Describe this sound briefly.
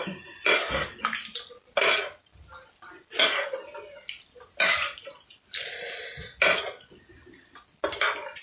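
Metal fork and spoon clinking against a bowl as noodles in broth are lifted and turned.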